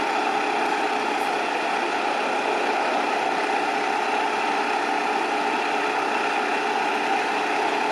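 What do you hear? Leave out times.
Steady engine idle from emergency equipment at a crash scene.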